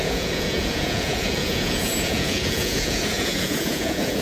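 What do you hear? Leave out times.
Freight cars of a passing mixed manifest train rolling by at speed, a steady loud rumble and clatter of wheels on the rails.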